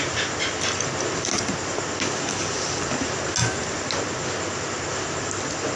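Wooden chopsticks and tableware clicking against a ceramic plate and bowl: a few sparse light clicks, with one louder knock about three and a half seconds in.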